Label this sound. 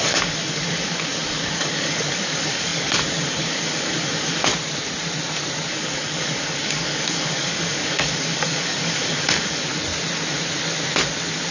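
clicks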